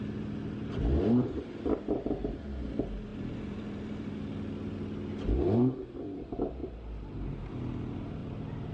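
Mercedes-AMG CLS 53's 3.0-litre turbocharged inline-six idling, blipped twice about four seconds apart. Each quick rev is followed by a rattle of exhaust crackles and pops.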